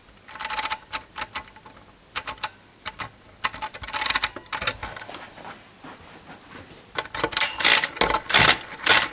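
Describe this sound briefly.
Walther WSR 16 hand-cranked mechanical calculator working a multiplication. Light, scattered clicking of its setting mechanism comes first.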